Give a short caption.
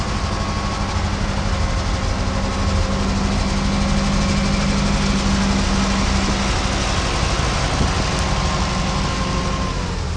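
1966 International 1700 truck's 345 V8 gas engine running steadily at idle.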